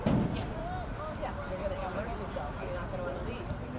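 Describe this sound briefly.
Distant shouts and calls from players and onlookers at an outdoor soccer game, over a steady low rumble.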